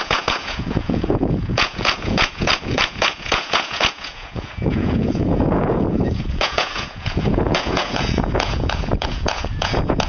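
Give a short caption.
Pistol fired in quick strings of several sharp shots, with short pauses between the strings as the shooter moves through a practical-shooting stage.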